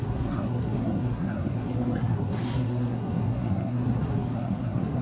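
Shinkansen bullet train running, heard from inside the passenger cabin as it accelerates away from the station: a steady low rumble and hum, with two brief rushes of hiss, one just after the start and one about two and a half seconds in.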